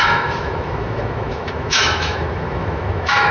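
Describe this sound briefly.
About nine sharp strikes at uneven intervals, each ringing briefly before it dies away, over a steady low hum.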